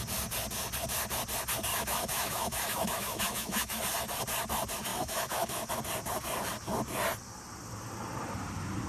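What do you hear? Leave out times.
Microfiber cloth rubbing back and forth over a textured plastic car door panel, wiping off foundation makeup marks.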